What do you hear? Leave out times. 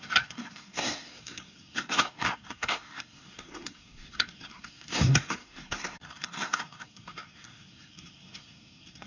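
Irregular knocks and clatters of hard objects being handled and set down, in quick clusters.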